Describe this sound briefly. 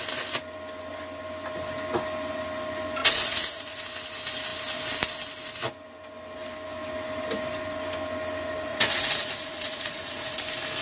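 Shielded metal arc (stick) welding on 1/8-inch steel plate, 6013 rods run at 75 amps on a Forney 100ST welder.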